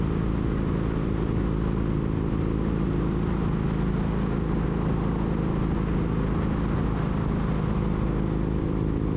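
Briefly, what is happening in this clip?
Motorcycle engine running steadily at cruising speed, with wind and road noise over it.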